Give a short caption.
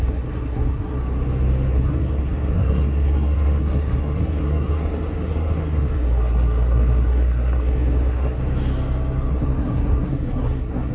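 Dennis Trident 2 double-decker bus driving, heard from the upper deck.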